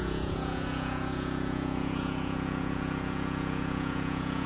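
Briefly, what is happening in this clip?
Gas pressure washer engine running steadily with the spray gun's trigger released.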